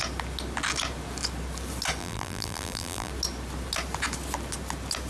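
Irregular small clicks and taps, one sharper about one and a half seconds in, as a baby lovebird nibbles and bites at fingers and long fingernails.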